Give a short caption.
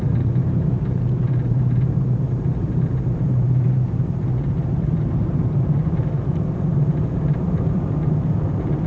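Car engine and road noise heard from inside the cabin, a steady low drone.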